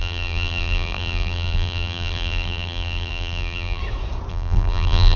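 Wind buffeting the microphone outdoors, with a thin, wavering high-pitched tone that stops about three and a half seconds in and comes back near the end, and a single thump about five seconds in.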